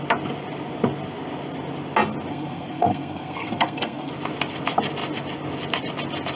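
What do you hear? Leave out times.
Hand work on a piano soundboard: scattered light clicks, taps and knocks of wood and tools, with rubbing and scraping, over a steady low hum.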